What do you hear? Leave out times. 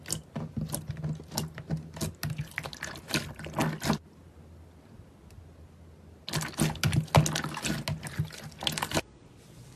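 Hands kneading, squeezing and pressing slime in a bowl: dense sticky clicks, crackles, pops and squelches as the slime stretches and traps air. The sound changes abruptly a few times between clips of different slimes.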